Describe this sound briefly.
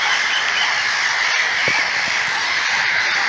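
A dense, steady chorus of bird calls, a high busy din with no single call standing out.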